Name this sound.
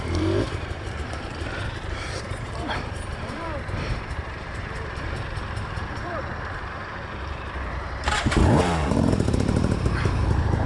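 motorcycle engine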